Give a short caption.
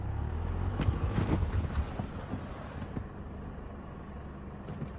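Lexus ES driving slowly through snow on tyre chains: a low rumble of engine and tyres with scattered clicks and crunches.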